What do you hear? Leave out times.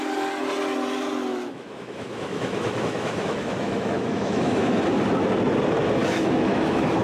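Steam whistle of Union Pacific Big Boy 4014, a 4-8-8-4 articulated steam locomotive, blowing a long chord of several tones.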